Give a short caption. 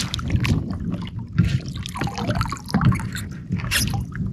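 Small waves lapping against a kayak's hull in shallow water, with irregular light splashes and drips.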